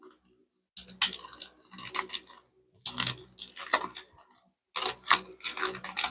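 Panini NBA Hoops Premium Stock trading cards being handled and slid against each other, dry rustling and clicking in three bursts, the first starting about half a second in.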